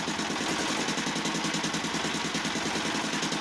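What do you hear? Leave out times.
S1125 single-cylinder diesel boat engine running steadily. The engine has just been repaired after it quit and could not be throttled.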